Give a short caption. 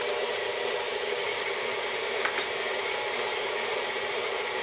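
KitchenAid stand mixer running steadily.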